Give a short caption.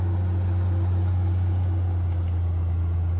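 Komatsu crawler bulldozer's diesel engine running as it pushes a load of soil, a deep steady drone.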